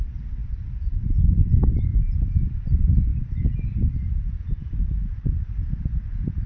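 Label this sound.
sheep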